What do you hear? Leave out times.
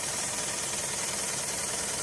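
Heavy-duty automatic bar-tacking sewing machine (HighTex 7273PLK/R) stitching through a thick safety rope.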